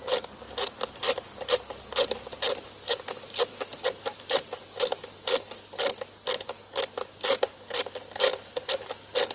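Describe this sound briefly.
Hand socket ratchet clicking in an even, rapid run as a bolt is turned.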